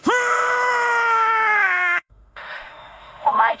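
A long, drawn-out wailing call whose pitch slides slowly down, cut off abruptly about two seconds in. Near the end, soft speech in Chinese begins.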